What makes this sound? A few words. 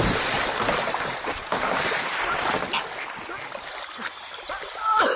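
goose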